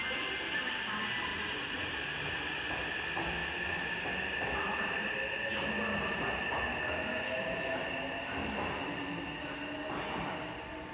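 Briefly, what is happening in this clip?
Hankyu electric train pulling out of an underground station platform. Its motor whine rises in pitch as it speeds up.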